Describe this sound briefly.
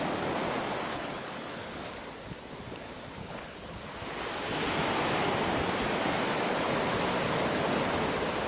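Sea surf breaking on a sandy beach, waves rushing up the shore and drawing back in long swells, three big surges with quieter dips between. Wind rumbles on the microphone.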